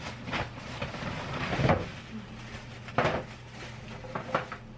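Plastic grocery bag rustling and crinkling as items are pulled out of it and set down on a kitchen counter, with about four sharp knocks.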